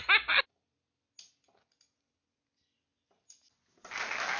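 A voice for the first half second, then near silence with a couple of faint taps, then about four seconds in a loud, steady applause-like noise starts abruptly.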